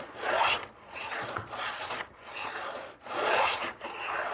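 Wooden hollow moulding plane taking light shavings off a pine shelf board in short strokes, roughly one a second, cutting the start of a shallow round-bottomed channel.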